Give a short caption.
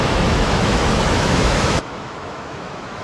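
Wide tiered waterfall pouring over rock ledges into a plunge pool: a loud, steady rush of falling water.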